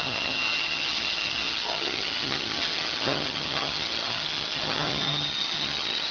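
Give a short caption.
Dog grooming blaster dryer on a stand starting up and running: a loud, steady rush of air through the hose with a thin motor whine that climbs slowly in pitch as the motor comes up to speed.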